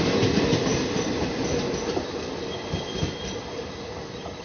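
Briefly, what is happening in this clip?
Passenger train coaches rumbling past and fading away.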